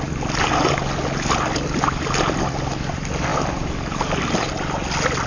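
Small boat under way: a steady low engine hum, fading somewhat about halfway, under rushing water and irregular splashes.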